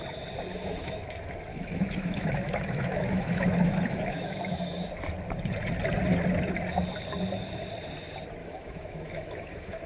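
Scuba diver breathing through a regulator underwater: hissing inhalations alternating with rumbling, bubbling exhalations, repeating over several breaths.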